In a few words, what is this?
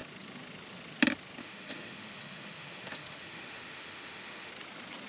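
fishing tackle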